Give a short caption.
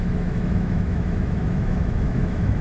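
Gulfstream IV jet's cabin noise while descending to land: a steady rush of airflow with an even low hum from its twin Rolls-Royce Tay turbofan engines.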